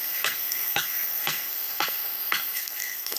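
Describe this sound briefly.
Knife chopping on a cutting board.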